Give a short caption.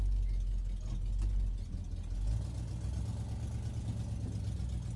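1979 Jeep J10's AMC 360 V8 running through dual straight pipes as the truck is driven, a deep exhaust note heard from inside the cab, rising and falling slightly in loudness.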